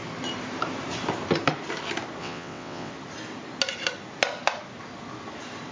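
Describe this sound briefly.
Steel cleaver knocking and chopping on a wooden chopping block as a cooked mud crab is cut apart and its shell broken. The sharp knocks come irregularly, in clusters, over steady background noise.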